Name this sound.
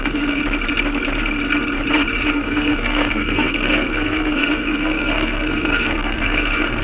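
vehicle engine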